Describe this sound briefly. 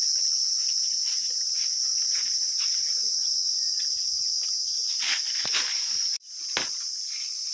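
Steady, high-pitched chorus of insects shrilling without pause, broken only by a few brief gaps.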